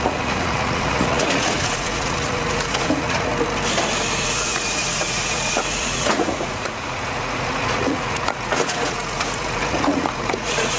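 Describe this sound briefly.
Tajfun RCA firewood processor, driven by a tractor, running steadily.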